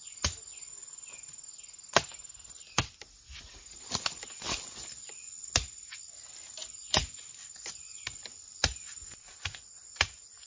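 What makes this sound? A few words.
machete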